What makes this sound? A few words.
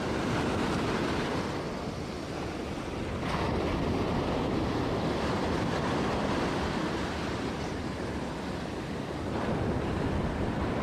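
ocean waves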